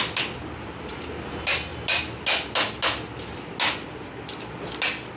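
Sharp metal-on-metal knocks and clicks, about ten at irregular intervals, from parts and tools being handled and fitted on a Hino truck engine's cylinder head during camshaft assembly.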